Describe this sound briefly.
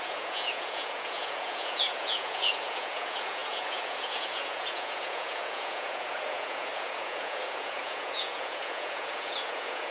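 Outdoor ambience: a steady hiss with scattered runs of short, high chirps, several quick notes at a time.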